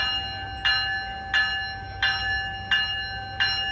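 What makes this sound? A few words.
locomotive bell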